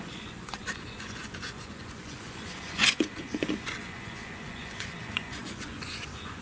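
Cardstock being handled and pressed together by hand: faint scattered rustles, scrapes and small clicks, with a couple of sharper clicks about three and three and a half seconds in.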